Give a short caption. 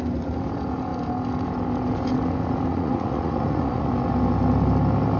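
Caterpillar C13 ACERT diesel engine of an MCI D4500CL coach bus pulling away from idle.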